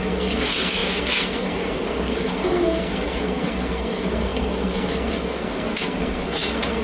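Papaya skin being sliced off against a boti's curved iron blade: short scraping cuts, a couple about half a second in and several more near the end.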